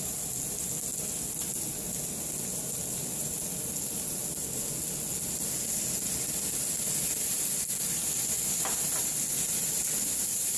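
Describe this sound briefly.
Fried chicken wings and chopped vegetables sizzling in a wok as they are stir-fried with a spatula, with a few light clicks of the spatula against the pan.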